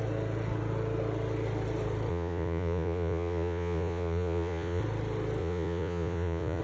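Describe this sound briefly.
Lawn mower engine running steadily while mowing, its pitch and loudness holding constant.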